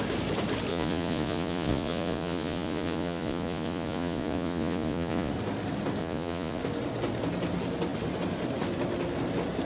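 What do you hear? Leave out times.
CY-B450 sharp-bottom paper bag making machine running at speed: a steady mechanical clatter with a rapid, even clicking.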